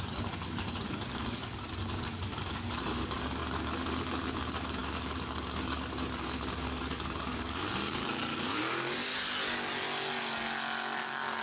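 Chevy S-10 drag truck's engine running steadily at the starting line, then revving hard and launching about seven and a half seconds in, its pitch climbing sharply as it pulls away. The launch is hard enough to lift the front wheels.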